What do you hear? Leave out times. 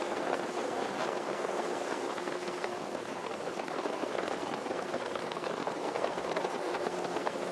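Small river boat's outboard motor running steadily at speed, with water rushing along the hull.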